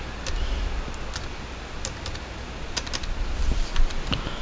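Computer keyboard keys pressed one at a time, giving scattered, irregular clicks over a low steady hum. These are arrow-key presses stepping a file selection down a list.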